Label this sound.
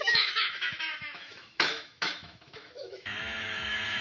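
laughter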